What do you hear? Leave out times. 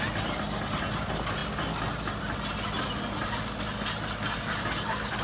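Caterpillar tracked excavator's diesel engine running at a steady pitch as the machine travels on its tracks, with scattered high squeaks from the running gear.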